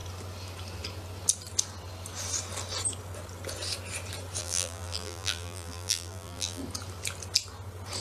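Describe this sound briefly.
Close-up eating sounds: wet slurping and chewing of wontons in spicy soup, with many short lip and mouth clicks. A steady low hum runs underneath.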